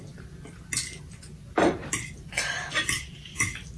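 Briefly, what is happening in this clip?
Close-miked eating sounds: wet chewing and lip smacks of creamy Alfredo pasta, mixed with forks clicking and scraping against a glass bowl and a plate.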